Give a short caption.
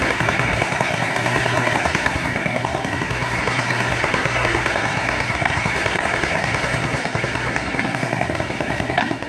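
Gas chainsaw running at cutting speed as it saws into the trunk of a big poplar.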